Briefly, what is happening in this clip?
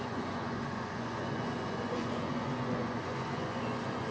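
Radio-controlled Liebherr 944 model hydraulic excavator working as it digs and swings its bucket.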